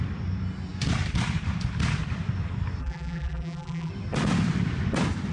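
Aerial fireworks shells bursting overhead: a quick run of four booms between one and two seconds in, then two more at about four and a half and five seconds, each trailing off in a rolling echo.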